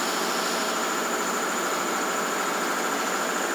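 Steady, even machine noise with faint high steady whines running through it, from workshop machinery.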